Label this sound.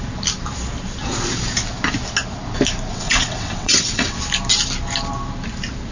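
spoon and bowl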